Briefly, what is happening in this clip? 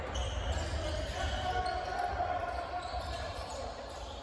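Basketball dribbling on a hardwood gym floor during live play, with players' sneakers and indistinct shouting voices, all echoing in a large gymnasium.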